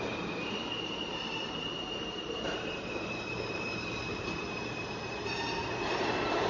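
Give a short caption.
New York City subway train running on steel rails.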